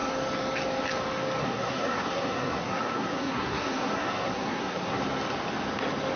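Steady hum of ship's machinery: a few even tones over a broad rushing noise, with a few light clicks along the way.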